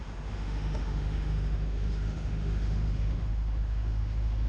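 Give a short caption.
Passenger jeepney driving along a street, heard from inside the open-sided cabin.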